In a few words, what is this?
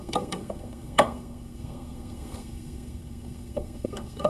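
wrench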